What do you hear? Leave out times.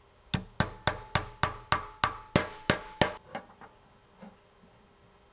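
Small ball-peen hammer tapping brass pins set through a screwdriver's wooden handle scales.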